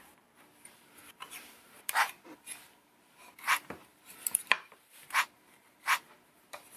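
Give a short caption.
Irregular sharp clicks and knocks of wooden boards and marking tools (a steel square and a marking gauge) being handled and set down on a workbench, with quieter rubbing and pencil scratching between them.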